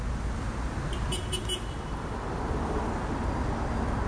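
Rush-hour city street traffic: a steady rumble of car engines and tyres from slow-moving, backed-up cars close by. About a second in there is a brief cluster of short, high-pitched clicks.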